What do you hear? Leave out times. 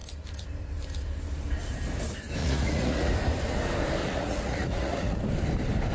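Amtrak diesel passenger train approaching and passing close by.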